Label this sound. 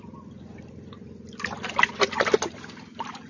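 water splashing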